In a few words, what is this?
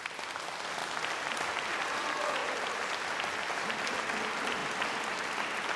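applause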